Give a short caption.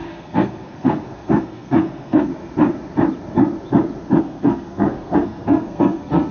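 GWR steam railmotor No. 93 pulling away, its exhaust beating in sharp chuffs that quicken steadily as it gathers speed.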